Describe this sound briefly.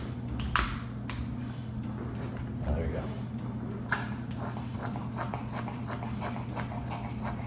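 Light clicks and taps of a metal measuring cup and containers being handled on a countertop while foam hand wash is dispensed.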